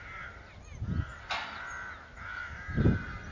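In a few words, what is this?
birds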